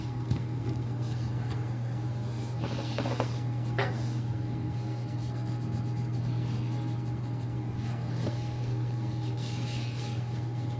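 Pencil scratching across paper in short tracing strokes, going over a sketch so that its graphite transfers onto the board beneath, with a couple of light taps, over a steady low hum.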